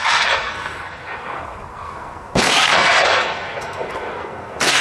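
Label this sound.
rifle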